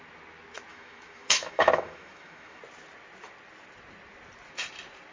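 Craft scissors snipping a ribbon end: two sharp clicks close together about a second in. Around them, soft clicks and rustles of cardstock and ribbon being handled.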